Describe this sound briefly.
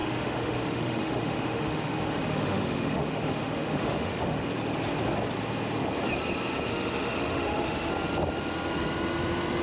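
Motor scooter riding, a steady rush of wind and engine noise with a faint whine.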